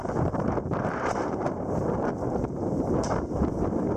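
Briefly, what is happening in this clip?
Strong wind buffeting the microphone on the deck of a sailing ship: a steady, loud rushing noise with scattered short clicks and snaps.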